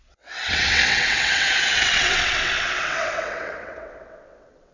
Nazgul Scream 1
All my sounds were created for a motioncomic I created called: Kay & Gojiah... I did not create these from scratch, but instead, remixed stock sounds of different roars, growls, breathing, etc. and fiddled with their settings until I got a sound I felt satisfied with. I thought the best thing to do with them after the project was done is to share.
Nazgul, unearthly, creature, Demon, evil, monster, Nazgul-scream